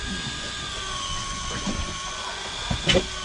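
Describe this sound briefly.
A faint high motor whine with several steady tones that waver slightly in pitch together, over a low rumble of wind and water against the boat. A few sharp knocks.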